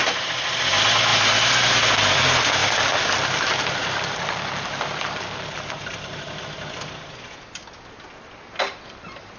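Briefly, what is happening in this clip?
Jeep engine running and revving as the vehicle pulls away.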